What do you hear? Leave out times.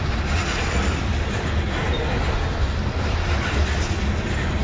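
Covered hopper cars of a grain train rolling slowly past on the rails, a steady low rumble of wheels with scattered short clicks.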